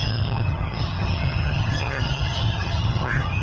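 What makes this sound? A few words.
duck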